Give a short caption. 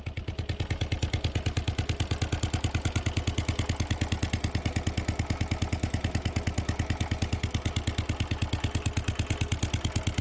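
Royal Enfield Bullet 500's single-cylinder engine running at a steady, unchanging speed, with a fast, even exhaust pulse.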